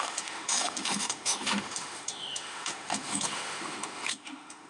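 Scattered light clicks and small rattles of handling, with one sharper click about four seconds in.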